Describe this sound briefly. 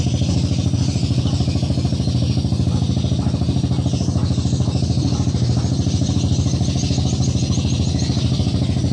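A small engine running steadily at an even speed, with faint high chirping above it.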